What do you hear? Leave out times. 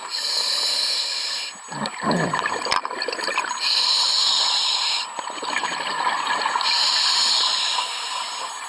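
Scuba diver breathing through a regulator underwater.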